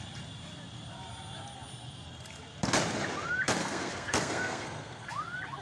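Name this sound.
tear gas launcher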